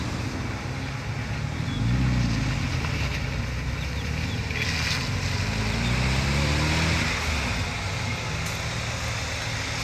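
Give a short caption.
Off-road vehicle engine running at low speed over a muddy, rutted dirt track, with steady engine hum and tyre and road noise.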